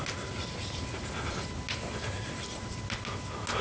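Chalk writing on a blackboard, faint: light scratching with several sharp taps as the chalk strikes the board.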